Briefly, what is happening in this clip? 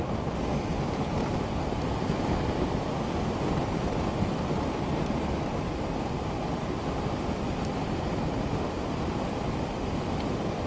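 Honda CB500X motorcycle under way at road speed, its parallel-twin engine running steadily beneath heavy wind rush on the camera microphone.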